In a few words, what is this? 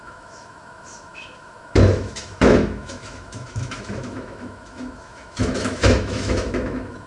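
kitchen sink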